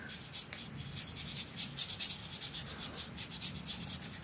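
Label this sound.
paintbrush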